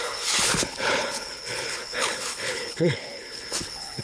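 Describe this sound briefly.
A man grunting and breathing with effort as he pries loose and lifts a carved stone, with scattered knocks and scrapes of stone and debris.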